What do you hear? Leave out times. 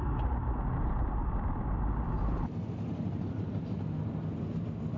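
410 sprint car engines running, heard in a series of cut-together shots.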